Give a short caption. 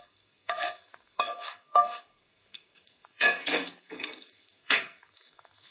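A spatula knocking and scraping against a frying pan and a plate as cooked potato stuffing is emptied out and spread.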